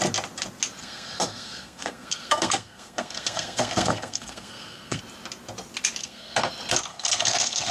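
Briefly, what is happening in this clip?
Small screws being backed out with a hand nut driver: an irregular run of scraping, clicking and ticking as the driver turns in the screw heads. Small metal taps come as the loose screws are set down on the table.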